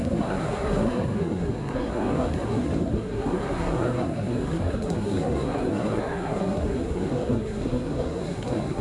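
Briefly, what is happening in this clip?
Motorcycle being ridden along a road: engine and wind noise as one steady rumble.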